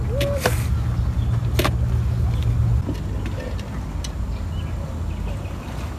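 Low steady rumble of road traffic, which stops about two and a half seconds in, with a few sharp clicks and knocks over it.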